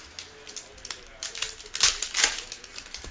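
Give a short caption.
Trading-card pack wrappers crinkling and tearing as they are opened by hand, in a few short rustles.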